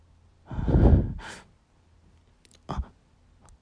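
A woman breathing heavily: a long, loud breath about a second in, then a shorter breath sound about three seconds in.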